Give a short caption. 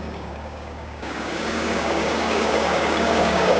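Ford 2N tractor's four-cylinder flathead engine running as the tractor is driven, its speed rising and falling. It runs smoothly now that the tractor has been split and put back together.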